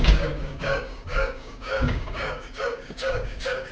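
A man gasping in horror. One sharp, loud gasp comes first, then short rapid breaths at about three a second.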